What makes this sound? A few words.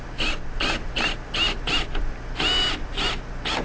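hammer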